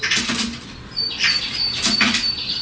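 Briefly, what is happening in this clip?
Common blackbird pecking food from inside a glass jar lying on its side: sharp, irregular taps of its beak against the glass and seeds.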